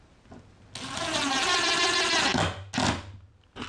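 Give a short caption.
Cordless impact driver running a self-drilling #8 screw through a caster wheel's mounting plate into 3/4-inch plywood.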